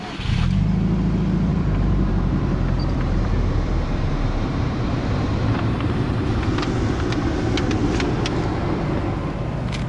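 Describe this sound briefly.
Subaru Impreza WRX STI being started: first clicks and a dashboard warning chime beeping in short tones.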